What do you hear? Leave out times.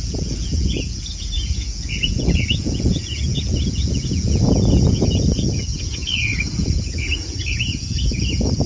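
Night insect chorus, a steady high shrill trill with many short chirps above a low rumbling noise that swells and fades.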